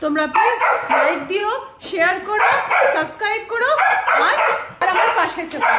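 A woman talking, with a dog barking in short bursts between and over her words.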